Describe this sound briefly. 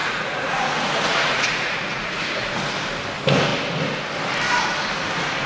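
Ice hockey play sounds: skate blades scraping the ice and the clack of sticks and puck, with faint shouts.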